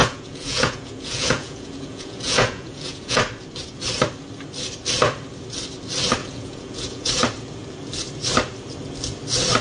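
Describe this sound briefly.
Knife chopping food on a cutting board.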